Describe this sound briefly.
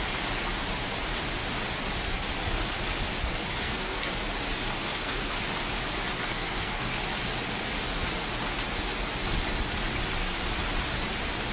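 Heavy rain falling as a steady, even hiss.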